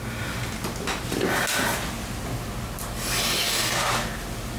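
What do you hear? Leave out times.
A woman's heavy breathing.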